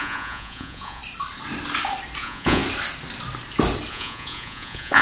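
Water trickling and splashing, with a few sharp knocks; the loudest knock comes near the end.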